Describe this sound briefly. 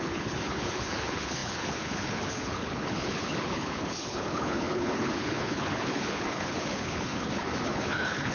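Freight train of tank cars rolling past close by: a steady, loud noise of steel wheels running on the rails as car after car goes by.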